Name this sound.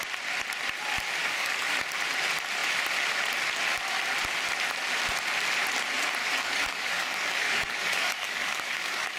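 audience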